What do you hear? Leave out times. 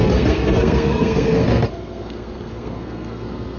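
Hankyu 7000 series electric commuter train running along the platform, growing louder, with rapid clacking of wheels over rail joints and a whine.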